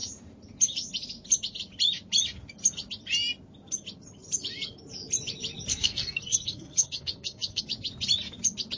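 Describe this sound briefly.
European goldfinches twittering, a near-continuous string of rapid high chirps and trills, with brief flutters of wings.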